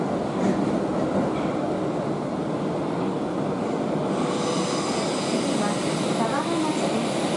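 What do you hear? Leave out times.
Tokyo Metro Ginza Line 1000-series subway car heard from inside the cabin as it pulls out of the station into the tunnel: a steady running rumble.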